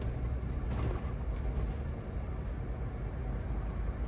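Solaris Urbino 18 articulated city bus heard from inside at the driver's seat: a steady low engine and running rumble, with a few light clicks or rattles about half a second in.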